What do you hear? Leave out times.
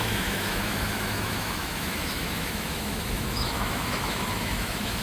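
Steady low hum of a vehicle running.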